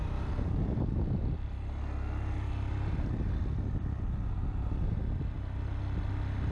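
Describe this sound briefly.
Honda Grom's 125 cc single-cylinder engine running while riding, mixed with wind rumble on the camera's built-in microphone.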